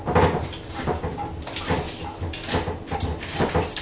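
Kitchen clatter: an irregular run of short knocks and clicks from pots, utensils and a knife being handled on the counters.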